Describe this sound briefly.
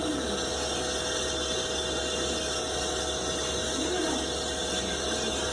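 Capstan lathe running, a steady machine hum with a high whine that holds its pitch.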